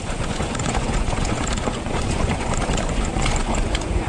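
Mountain bike rolling fast down a rocky dirt singletrack: tyres crunching over loose stones, with the frame and chain rattling and clattering over the bumps. Wind rushes steadily on the microphone.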